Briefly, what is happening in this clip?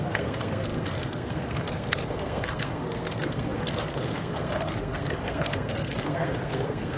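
Poker tournament room ambience: a steady murmur of many distant voices, with frequent short clicks of poker chips being handled.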